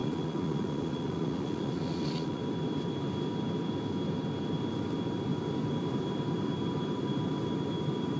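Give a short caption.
Cabin noise of an ATR-72's turboprop engine and spinning propeller heard from a seat right beside the nacelle.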